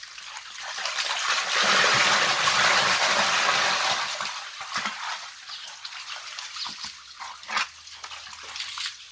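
Muddy water sloshing and splashing as a plastic crate of stinging catfish is dunked and shaken in a concrete tank. It is loudest for about three seconds near the start, then settles to smaller splashes and drips.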